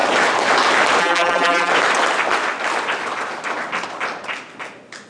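Audience applauding. It is loud at first, then thins out and dies away over about five seconds.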